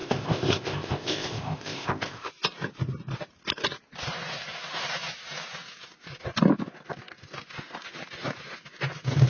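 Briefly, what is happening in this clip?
Ash and debris being scraped out of a brick stove's firebox by hand into a plastic bag: irregular scraping and crunching with rustling plastic and small clatters.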